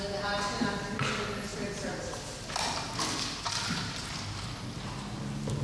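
Speech from a voice some way off in a large hall, with a few sharp knocks, the clearest about one and two and a half seconds in.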